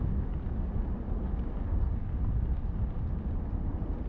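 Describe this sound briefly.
Steady wind rushing over the GoPro Hero 11's microphone on a moving bicycle, a constant low rumble with no distinct events.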